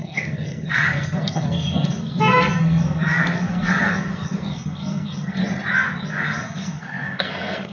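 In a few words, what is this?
bird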